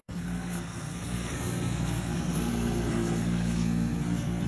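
Motorboat engine running steadily, with a noisy rush of wind and choppy water.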